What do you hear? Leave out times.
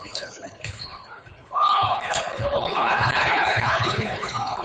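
Spectators chattering close to the microphone, with a basketball bouncing on the hardwood gym floor during play.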